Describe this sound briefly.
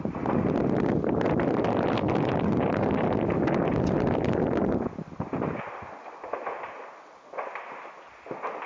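Gunfire in the distance.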